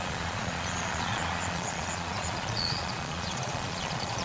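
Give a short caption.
Insects, crickets or similar, trilling steadily in a high, fast-pulsing chirr over a low outdoor rumble.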